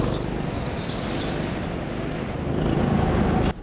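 Go-kart driving at speed, heard from its onboard camera as a steady noisy rush with a low rumble. It drops out briefly just before the end.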